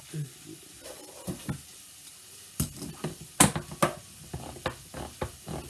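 Handheld manual can opener being fitted onto a can of coconut milk with a few soft knocks, then cranked around the rim, cutting the lid with a rapid series of sharp clicks, about four a second, from about three seconds in.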